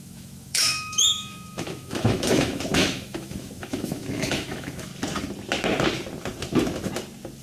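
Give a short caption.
Hands working the plastic lower fairing of a 2001 Yamaha R1 free: irregular clicks, taps and scraping of plastic panel and fasteners.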